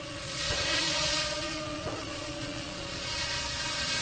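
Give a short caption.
YXZNRC F09 Black Hawk RC helicopter in flight: the steady high whine of its electric motors, wavering slightly in pitch.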